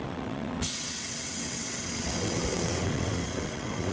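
Pneumatic door gear of a JNR 201 series electric train car hissing as compressed air is let through to close the doors. The loud hiss starts suddenly about a second in and runs about four seconds, over a steady low hum that stops about halfway through.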